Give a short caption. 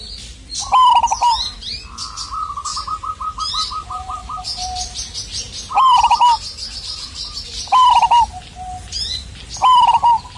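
Zebra dove (perkutut) cooing over and over.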